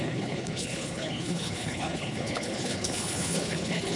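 Street background: a steady low mechanical hum with faint voices mixed in.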